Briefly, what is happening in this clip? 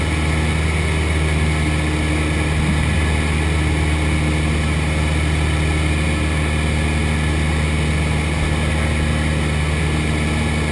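Cessna 172's engine and propeller droning steadily, heard inside the cabin.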